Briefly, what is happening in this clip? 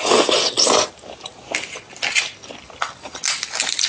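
Close-miked crackling and snapping of prawn shells being pulled apart and peeled by hand, with chewing, in irregular bursts separated by quiet gaps.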